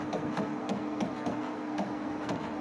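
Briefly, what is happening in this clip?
HP 7550A pen plotter drawing in demo mode: its pen-drive motors run with a steady hum over a rapid, even stream of ticks as the pen moves over the paper.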